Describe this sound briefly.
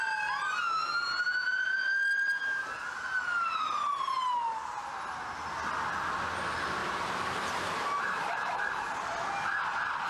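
Sirens of a passing ambulance and emergency vehicle convoy. First comes a repeated short steady tone. Several overlapping slow wails rise and fall.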